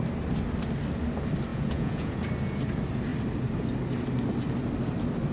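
Steady low rumble and hum of a vehicle interior, with occasional faint clicks and rattles.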